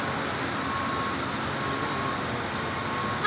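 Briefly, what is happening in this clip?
A vehicle's reversing alarm beeps steadily over the running of a vehicle engine.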